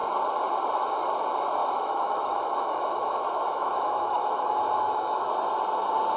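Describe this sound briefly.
Steady diesel engine running sound from a sound-equipped H0 model of the DR class 120 'Taigatrommel' diesel locomotive, standing at idle.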